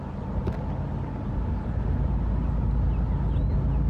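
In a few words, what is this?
engine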